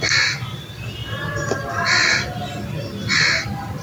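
Crow cawing faintly in the background, three short harsh caws spread over a few seconds, over quiet room tone.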